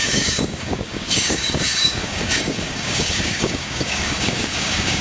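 Freight train's covered hopper cars rolling past at close range: steady wheel-on-rail rumble with irregular clacks from the wheels. A high hiss comes and goes twice in the first two seconds.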